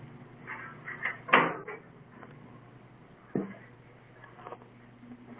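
A door or cupboard being shut: a few knocks and clacks, the loudest about a second in and another near three and a half seconds in.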